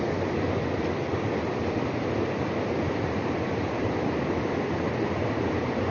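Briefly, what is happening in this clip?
Small, fast-flowing forest stream rushing steadily over rocks.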